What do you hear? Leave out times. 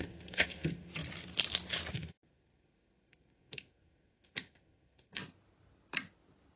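Slime being squeezed and stretched by hand.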